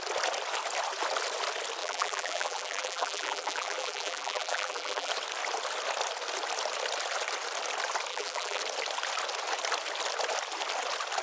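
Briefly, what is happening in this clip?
Small stream of water running and trickling steadily into a pond.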